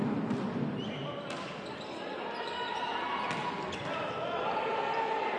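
A volleyball bouncing a few times on the court floor as a few sharp knocks, heard over the murmur and voices of spectators in a large sports hall.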